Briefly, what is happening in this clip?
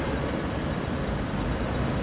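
City street traffic noise: a steady hiss and rumble of cars and buses on the road.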